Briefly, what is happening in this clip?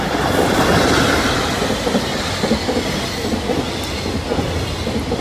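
A JR Freight EF65 electric locomotive and a long train of container flat wagons passing.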